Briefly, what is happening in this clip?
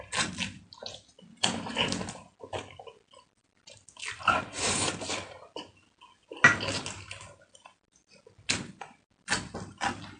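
A person eating instant fried noodles up close, slurping in strands and chewing with wet mouth sounds.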